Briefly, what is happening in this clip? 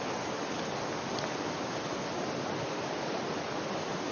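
Mountain river water rushing steadily over rocks, a loud unbroken rush.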